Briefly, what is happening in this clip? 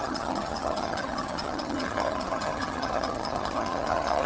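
Sawyer Massey 27-50 tractor's four-cylinder inline engine running steadily, with a fast, even firing rhythm.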